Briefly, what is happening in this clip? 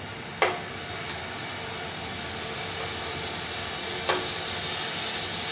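Pieces of marinated chicken laid one by one on a lightly oiled flat griddle pan, with about six sharp clacks against the pan.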